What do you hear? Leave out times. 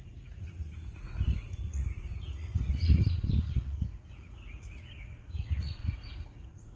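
Songbirds chirping and calling in the trees, many short high calls overlapping throughout.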